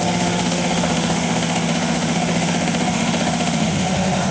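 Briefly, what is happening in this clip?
Mud-bog pickup's engine running hard through open exhaust pipes as its tractor tires churn through deep mud, holding a steady high pitch.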